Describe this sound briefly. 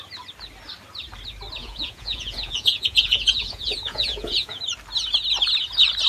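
A brood of baby chicks peeping, many high, quick calls overlapping in a steady chorus.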